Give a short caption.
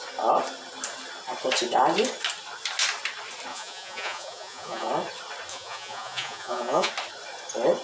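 Scattered light taps and crinkles of a plastic seasoning sachet being squeezed and shaken over chicken pieces in a plastic bowl, with brief stretches of a quiet voice in between.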